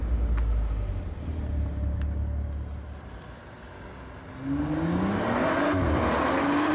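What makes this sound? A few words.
car exhaust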